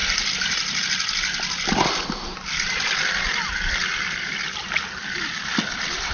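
Spinning reel being cranked to wind in line: a steady whirring with fine rapid ticking, in two runs with a short break about two seconds in.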